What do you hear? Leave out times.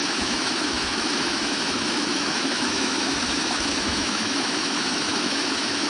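Small cascades of a mountain headwater stream spilling over rocks into pools.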